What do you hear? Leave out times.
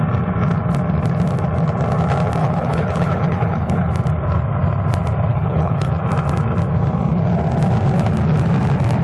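B-1 bomber's four afterburning turbofan engines at full power on the takeoff roll.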